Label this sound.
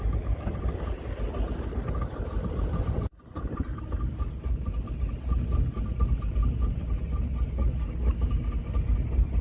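outboard motor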